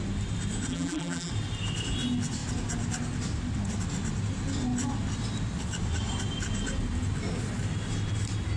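Metal pen nib scratching across paper in quick, irregular short strokes as hatching lines are inked in, over a low steady background hum.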